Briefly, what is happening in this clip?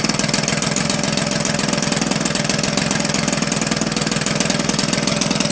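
Homelite 25cc single-cylinder two-stroke engine, converted for RC aircraft and fitted with a gutted muffler, running steadily while spinning a propeller, with a rapid, even firing note.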